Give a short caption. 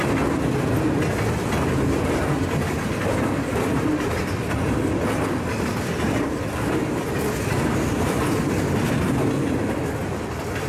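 Freight cars of a passing train rolling by on the track in a steady, continuous run, their wheels clicking over the rails again and again.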